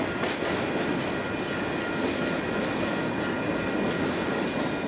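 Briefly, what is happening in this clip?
Union Pacific manifest freight train's boxcars and hopper cars rolling past: a loud, steady rumble of steel wheels on rail with clickety-clack from the passing trucks.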